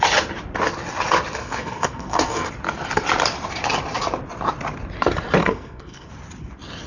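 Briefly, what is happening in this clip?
Foil wrapper of an Alka-Seltzer tablet packet crinkling and tearing as it is opened by hand.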